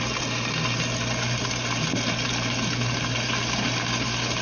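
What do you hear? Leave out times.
Cheese frying in a pan inside a toaster oven: a steady sizzling hiss with a few sharp pops, over a steady low hum.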